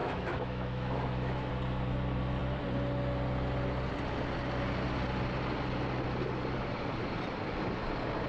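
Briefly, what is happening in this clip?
Loaded Scania R560 dump truck's V8 diesel engine running as the truck drives off.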